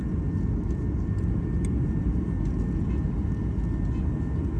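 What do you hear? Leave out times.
Steady roar of jet airliner cabin noise from engines and rushing air, heard from inside the cabin on a low descent, with a faint steady whine above the deep rumble.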